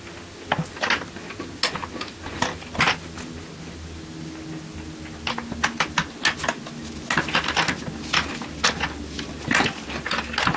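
Irregular small metallic clicks and taps from handling a brass wire terminal and its parts against the jaws of a steel bench vise.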